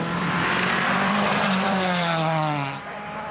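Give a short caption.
Rally car engine at high revs on a gravel stage, with a loud hiss of tyres and gravel.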